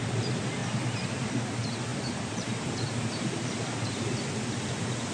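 Waterfall rushing steadily, with faint short high chirps scattered through it.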